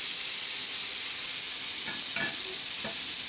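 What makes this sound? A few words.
frying shrimp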